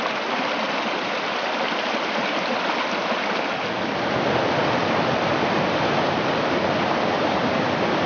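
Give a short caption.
Shallow rocky river rushing steadily over riffles and small rapids.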